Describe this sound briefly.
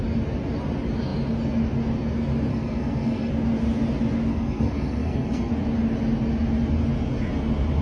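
Elizabeth line Class 345 train running underground, heard from inside the carriage: a steady rumble with a low hum.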